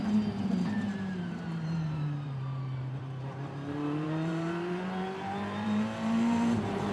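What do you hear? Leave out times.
Ferrari GT3 race car's V8 engine heard from inside the cockpit at racing speed, pitch climbing through the revs with quick upshifts.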